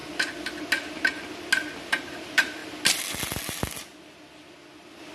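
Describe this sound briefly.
Stick-welding arc from an MMA 200 G-JB inverter welder running at 200 A with a 4 mm electrode and hot start at maximum. A run of sharp snaps comes as the arc is struck.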